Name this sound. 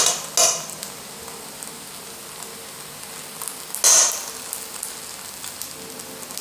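spoon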